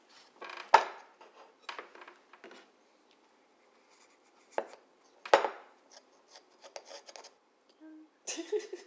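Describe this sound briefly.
Serrated bread knife sawing through a sugar-dusted cake on a ceramic plate: irregular scratchy strokes of the blade through the crust, with several sharp knocks.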